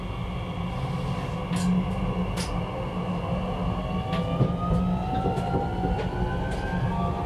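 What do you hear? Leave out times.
Z50000 (Bombardier Francilien) electric multiple unit heard from inside the cab running at speed: a steady low rumble with scattered sharp clicks and knocks.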